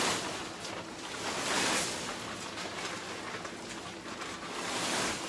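Plastic tarp rustling and crinkling as it is pulled over a PVC canopy frame, in three surges a couple of seconds apart.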